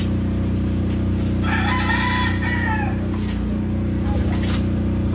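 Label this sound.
rooster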